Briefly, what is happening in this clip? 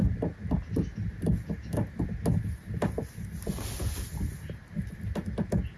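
Guinea pigs moving about in loose hay on fleece.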